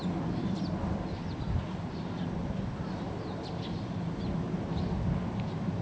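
Eurasian tree sparrows chirping: a flock giving many short, high chirps, scattered irregularly, over a steady low background rumble.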